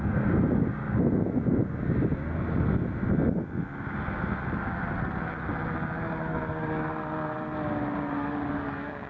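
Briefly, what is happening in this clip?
Yamaha GPX 433 snowmobile's two-stroke engine running hard on a speed run.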